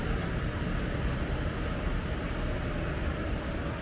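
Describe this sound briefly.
Steady low rumble of city ambience: a constant hum of distant traffic and machinery, with no distinct events standing out.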